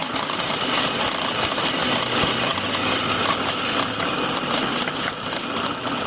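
Food processor motor running steadily, its blade grinding soaked almonds, peanuts and dates with a gritty crackle as they are broken down into a paste.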